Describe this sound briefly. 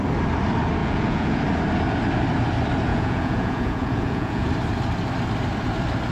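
Heavy diesel farm machine engine running steadily.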